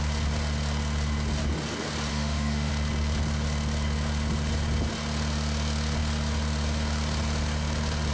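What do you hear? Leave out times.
Sunliner parking-lot tram under way: its engine runs with a steady low note over rolling noise.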